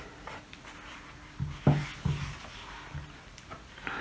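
Soft handling sounds of hands pressing rolled fondant down onto a cake, with a few brief low thuds around the middle, over quiet room tone.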